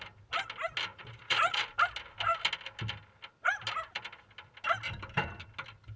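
A dog whining and yipping in a quick string of short calls that rise and fall in pitch, with sharp clicks in between.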